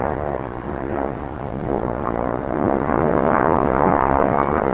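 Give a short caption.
Jet engine noise from the US Air Force Thunderbirds' F-16 Fighting Falcons passing overhead in a six-ship formation.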